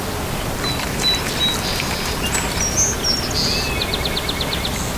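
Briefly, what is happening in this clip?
Small birds chirping.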